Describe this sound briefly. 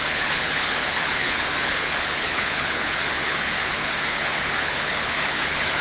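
Steady rush of airflow over the microphone of an FPV glider's onboard camera in flight, an even hiss with a faint steady hum beneath it.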